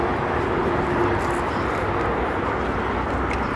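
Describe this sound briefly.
Steady noise of a running vehicle.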